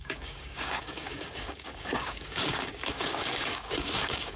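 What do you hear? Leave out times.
Plastic postal mailer bags crinkling and rustling as they are squeezed and handled, with one being torn open; an irregular run of crackles.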